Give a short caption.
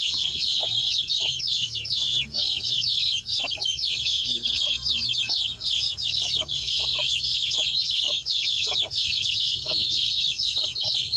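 A continuous chorus of high, rapid peeping from many chicks, with scattered faint knocks and rustles beneath it.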